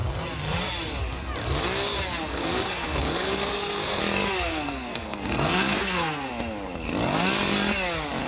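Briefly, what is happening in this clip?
Chainsaw engine revved over and over.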